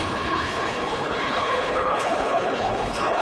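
A handball bouncing on a sports-hall court during play, over the steady voices and shouts of spectators.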